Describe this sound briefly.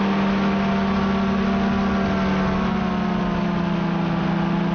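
Tandem paramotor's engine and propeller running at high power as it lifts off and climbs, a steady buzzing drone.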